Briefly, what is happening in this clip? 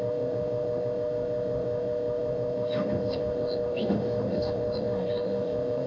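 A newly hatched Lavender Ameraucana chick peeping.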